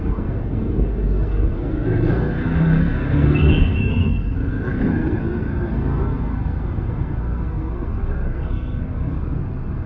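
Steady low rumble of distant road traffic, swelling briefly about three and a half seconds in, with a few faint short high tones over it.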